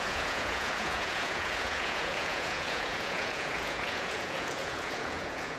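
Crowd applauding: dense, steady clapping that eases off slightly near the end.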